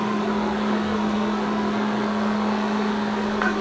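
Steady whir of an induction cooktop's cooling fan with a constant low hum, still running just after the heat has been switched off.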